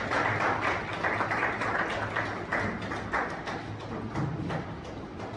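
Audience clapping: a dense patter of many hands that thins and dies down over the last couple of seconds.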